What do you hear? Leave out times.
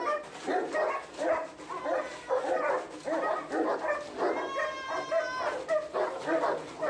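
Several kennelled dogs barking excitedly without a break.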